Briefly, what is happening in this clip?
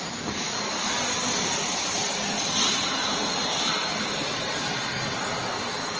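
Steady hissing background noise of a factory workshop.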